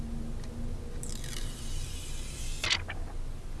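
Thin plastic screen-protector film being peeled off a smartphone's glass display: a faint, soft peeling hiss lasting about a second and a half, then a single short click just before the end.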